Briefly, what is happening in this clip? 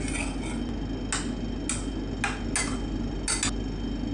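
Metal kitchen utensils clinking and scraping against pots and pans, in a couple of short runs of sharp knocks.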